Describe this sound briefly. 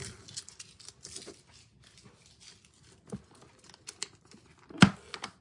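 Hands handling small plastic-packaged items on a desk.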